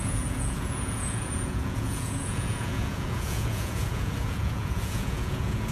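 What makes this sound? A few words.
bus engine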